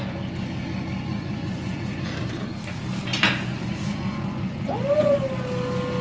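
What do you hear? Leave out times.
Tractor engine running steadily while a round bale is set into a bale ring.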